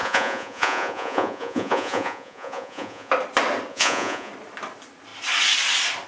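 Rigid clear plastic clamshell packaging being pried open and handled, a run of sharp crackles and clicks. About five and a half seconds in, a short loud rustle of a plastic bag being pulled out.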